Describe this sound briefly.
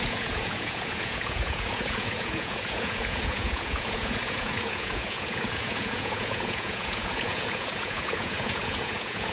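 Steady rush of flowing water from a nearby stream.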